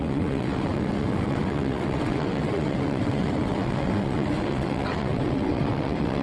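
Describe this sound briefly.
Enclosed autorack freight cars rolling past close by: steady rumble and rattle of steel wheels on the rails.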